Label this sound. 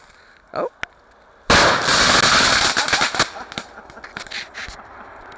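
firework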